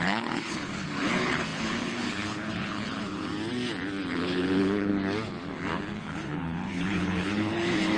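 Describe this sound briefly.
Motocross bike engines revving up and down as the riders accelerate and shift over the track, several bikes at times.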